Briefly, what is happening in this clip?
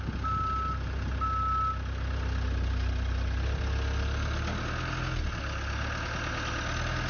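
Cat skid steer's diesel engine running.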